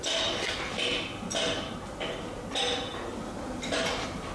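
Footsteps on a hard workshop floor: about seven sharp taps at a steady walking pace, each with a short light clink.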